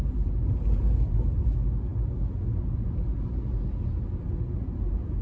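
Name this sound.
car interior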